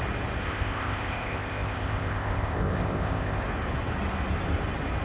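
Steady city street ambience, mostly a low rumble with no distinct events standing out.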